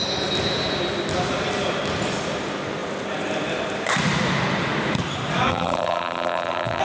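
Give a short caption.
Volleyball rally in a large echoing hall.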